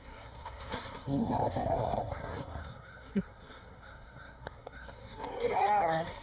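Dog vocalizing twice: a rough sound lasting about a second and a half, starting about a second in, then a louder, wavering pitched sound around five and a half seconds in.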